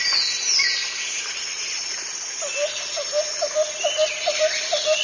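Wild birds calling: short chirps and high gliding whistles over a steady background hiss. About halfway through they are joined by a quick run of low, even notes, about four a second.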